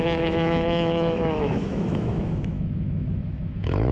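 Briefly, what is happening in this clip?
Turbocharged four-cylinder engine of a Ford Mustang EcoBoost revving hard while drifting.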